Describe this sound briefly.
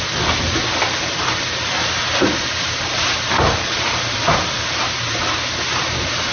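Chopped chicken breast, onion and garlic sizzling in olive oil in a hot pan: a steady frying hiss with a few short knocks and clicks.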